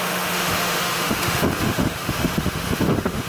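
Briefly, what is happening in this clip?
Ford Crown Victoria's 4.6-litre V8 idling with a steady low hum.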